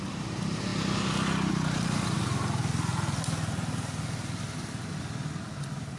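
A motor vehicle passing by: its engine hum and rushing noise swell to a peak about one and a half seconds in, then fade away over the next few seconds.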